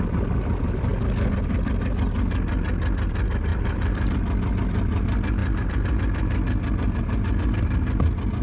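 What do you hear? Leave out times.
Bass boat's outboard motor running steadily at slow speed, under load while towing a disabled boat back in.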